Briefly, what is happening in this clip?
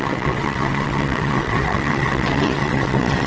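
Diesel engine of a JCB backhoe loader running steadily while the machine works.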